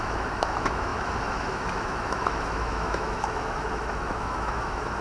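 Steady low outdoor rumble, with a few faint, sharp pops of tennis balls struck by rackets during a doubles rally.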